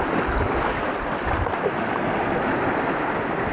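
Sea waves breaking and washing over a rocky shore, with wind rumbling on the microphone. A single sharp click sounds a little before the middle, with two fainter ticks just after.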